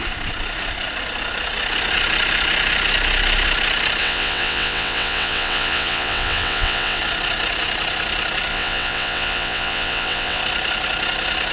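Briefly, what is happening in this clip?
Cummins Small Cam 290 inline-six diesel idling steadily with a diesel clatter.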